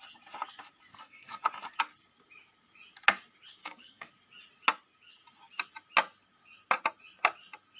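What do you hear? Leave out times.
Irregular sharp clicks and metallic scrapes of a screwdriver working screws on an audio amplifier's USB/Bluetooth module and chassis, with a faint steady high tone behind.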